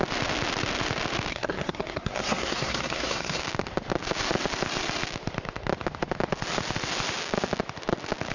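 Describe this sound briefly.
2Fireworks 'Nanjing' consumer firework cake firing shot after shot in rapid succession: a fast, unbroken string of launch thumps and bursts with long stretches of crackling from the glittering stars.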